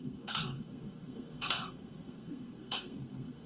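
Four faint, short computer mouse clicks, spaced irregularly a second or so apart, against near silence.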